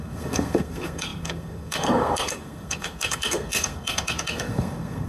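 A small Harbor Freight air compressor struggling in the cold cuts out right at the start and stops running. After that come only scattered, irregular light clicks and ticks.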